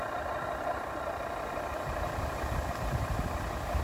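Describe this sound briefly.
Simulated engine sound from a Sense ESS-Dual+ sound generator, played through the speaker of an RC scale crawler truck.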